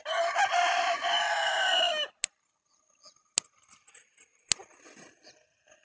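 A rooster crows for about two seconds. Then come three sharp snaps about a second apart, one for each pulse of the electric fence energizer, as sparks jump from the fence tape to a grounded test wire held to it. The sparks show the fence is live.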